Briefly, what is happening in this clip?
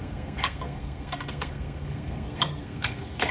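Irregular sharp metallic clicks of a hand wrench working the top nut of a car strut held in a spring compressor, over a faint low steady hum.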